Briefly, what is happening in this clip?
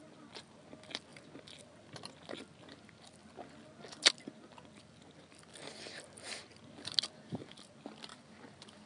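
Two people eating Maggi noodles by hand close to the microphone: irregular chewing and short mouth clicks and smacks, with no steady rhythm.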